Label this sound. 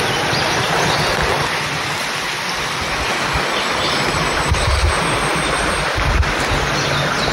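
bird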